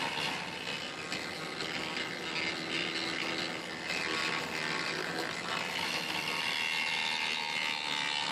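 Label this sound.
rotary tool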